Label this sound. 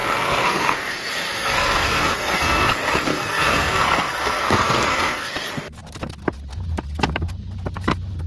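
jigsaw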